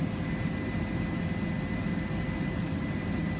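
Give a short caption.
Bell 407 helicopter heard from inside the cabin during its approach to land: a steady, loud drone of the turboshaft engine and rotors, heavy in the low end, with a steady mid-pitched hum.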